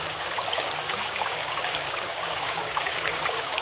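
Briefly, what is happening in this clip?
Running water of a stream, a steady, even rush with no breaks.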